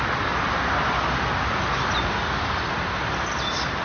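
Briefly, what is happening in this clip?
Outdoor ambience.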